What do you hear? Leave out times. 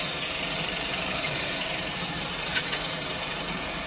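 Combine harvester running steadily while working through a standing crop, heard from the operator's cab: a continuous engine drone with the clatter of the cutting and threshing machinery.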